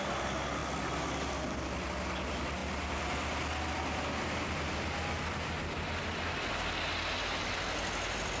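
Heavy diesel trucks passing close by on a highway: a steady, loud low engine drone mixed with tyre and road noise.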